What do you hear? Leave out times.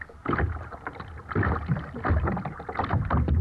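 Choppy water splashing and slapping against a kayak right at the waterline, in quick irregular splashes with heavier low knocks now and then.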